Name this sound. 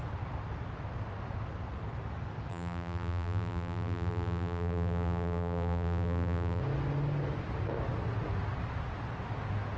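vehicle engine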